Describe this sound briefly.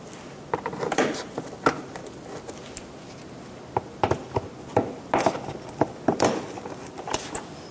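Irregular sharp clicks and knocks of a plastic mud flap and its three bolts being handled and started by hand into the fender liner, in short clusters with gaps between.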